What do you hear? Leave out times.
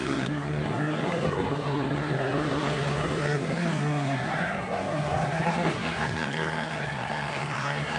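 Several small pit bike engines revving at once, their pitch rising and falling over and over as the riders open and close the throttle through the turns.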